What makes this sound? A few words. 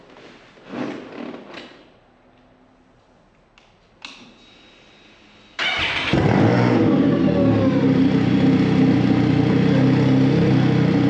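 motorcycle engine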